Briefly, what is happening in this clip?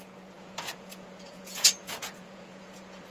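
A few light knocks and clicks of a sheet-metal panel and a clamp being handled against a steel mower deck.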